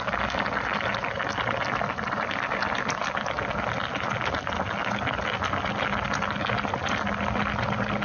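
Creamy pasta sauce with spaghetti and zucchini simmering in a frying pan, bubbling with a dense, continuous crackle of small pops.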